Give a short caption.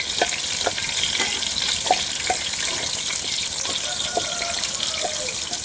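Chicken pakoras frying in oil in a karahi: a steady sizzle, with scattered light clicks.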